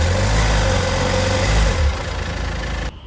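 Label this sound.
car engine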